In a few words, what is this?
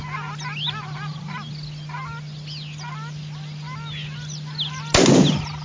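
waterfowl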